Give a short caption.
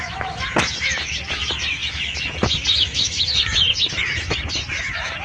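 Many small birds chirping together in a dense chorus, with a few sharp clicks.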